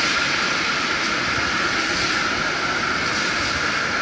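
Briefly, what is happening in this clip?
Steady wash of surf and wind noise on an open beach, even and unbroken throughout.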